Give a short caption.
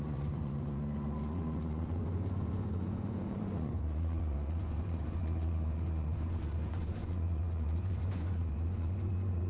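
Inside an Alexander Dennis Enviro400 Trident double-decker bus under way: the diesel engine and drivetrain run with a deep, steady drone and road noise.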